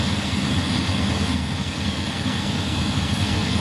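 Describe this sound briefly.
Claas Lexion 7400 combine harvester running steadily while harvesting barley: a deep, even engine drone under a broad rushing noise, with a thin high whine above it.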